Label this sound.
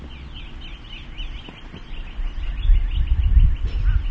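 baseball bat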